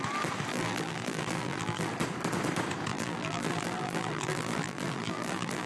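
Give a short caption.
Aerial fireworks going off in rapid, dense succession.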